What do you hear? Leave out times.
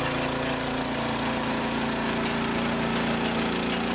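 Small engine of a Jansen RD-500 tracked mini dumper running steadily as the machine drives on its tracks with the front blade down.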